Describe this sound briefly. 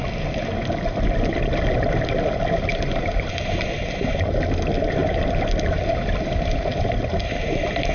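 Underwater ambience heard through a GoPro Hero4 Silver's waterproof housing: a steady, muffled low rush of noise with scattered faint clicks.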